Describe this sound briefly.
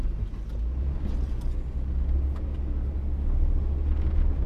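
Vehicle engine and drivetrain rumbling steadily under load while driving through deep snow on a woodland trail.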